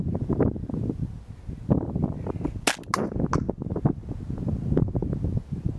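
Tokyo Marui MP7 airsoft submachine gun firing a short burst of several sharp, snappy shots about two and a half seconds in, over a steady low background rumble.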